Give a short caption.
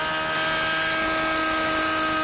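Steady whine from a motorcycle cruising on the highway, its pitch shifting slowly with engine speed.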